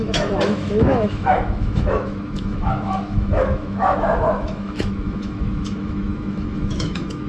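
Metal spoons clinking and scraping against ceramic bowls as people eat, with short bits of talk and voice sounds in the first half.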